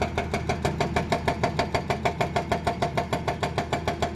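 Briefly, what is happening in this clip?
Hydraulic rock breaker on a Tata Hitachi excavator hammering rock in rapid, evenly spaced blows, with the excavator's diesel engine running underneath.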